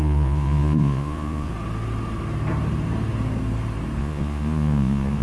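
Low, steady droning hum with a faint thin tone above it that rises slightly and then holds; a single knock comes about half a second in.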